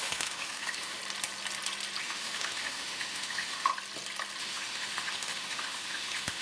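Milkfish (bangus) slices frying in hot vegetable oil in a pan: a steady sizzle full of fine crackles and pops, growing louder near the end.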